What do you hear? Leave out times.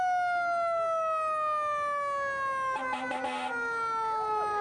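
Fire truck's Federal Q mechanical siren wailing.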